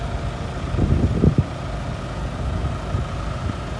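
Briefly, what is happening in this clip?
Diesel engines of an Isuzu dump truck and an excavator running steadily, with a few knocks.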